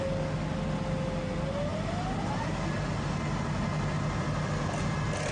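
Utility boom trucks' engines running steadily with a low drone, and a whine that rises in pitch about one and a half seconds in and then holds steady. A brief hiss near the end.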